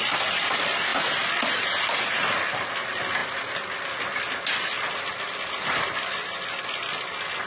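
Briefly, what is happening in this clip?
Bamboo-splitting machine running steadily as a green bamboo pole is pushed through its bladed splitting head, with sharp cracks as the pole splits.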